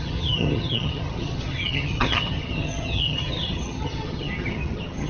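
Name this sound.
bird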